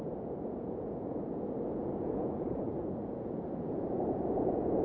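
A steady rushing noise that grows louder over the last two seconds.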